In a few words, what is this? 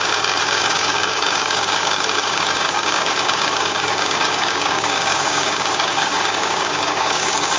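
lathe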